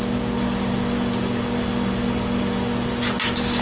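Steady electrical hum, with one brief paper rustle about three and a half seconds in as a page of a softcover rulebook is turned.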